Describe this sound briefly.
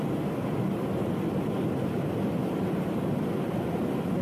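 Steady rush of creek water tumbling over rocky rapids below a waterfall.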